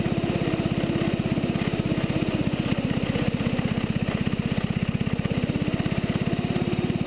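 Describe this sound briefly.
Small youth snowmobile's engine running steadily, heard close up, with an even, rapid firing pulse and a nearly constant pitch.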